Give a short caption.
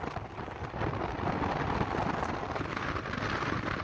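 Steady road and wind noise of a car driving at highway speed, heard from inside the car.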